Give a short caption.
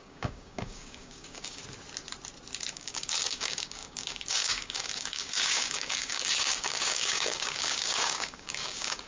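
Packaging of a football trading-card box being torn open and crumpled by hand.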